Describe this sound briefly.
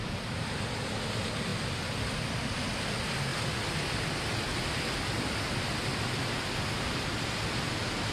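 Mountain creek cascading through a narrow rock gorge, its whitewater making a steady rushing noise.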